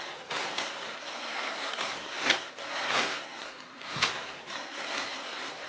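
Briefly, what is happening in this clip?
Thin nylon fabric of a deflated airblown inflatable rustling and crinkling as it is unfolded and shaken out by hand, with scattered sharper crackles.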